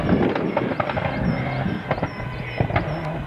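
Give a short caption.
Rally car engines driven hard, one car after another. The engine note climbs and drops repeatedly as the cars rev up, change gear and lift off, with sudden switches from one car to the next.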